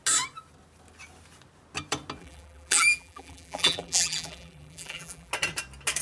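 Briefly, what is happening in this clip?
Repeated sharp metal clinks and knocks of a four-way cross wheel brace on the wheel nuts and of a trolley jack being worked under the car.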